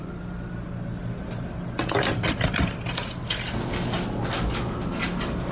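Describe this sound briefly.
Kitchen knife cutting a raw onion held in the hand: faint small cuts and clicks over a steady low hum.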